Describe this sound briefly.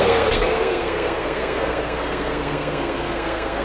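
Four-cylinder diesel engine of an MTZ-82 (Belarus) tractor, heard from the cab.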